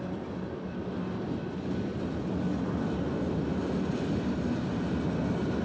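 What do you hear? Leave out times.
Freight train of tank cars and covered hopper cars rolling past, its steel wheels clattering on the rails in a loud, steady rumble that runs without a break.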